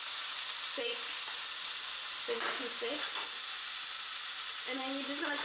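Seasoned steak pieces frying in a hot skillet, a steady sizzle, as they are stirred with a utensil, with a sharp tap against the pan about two and a half seconds in.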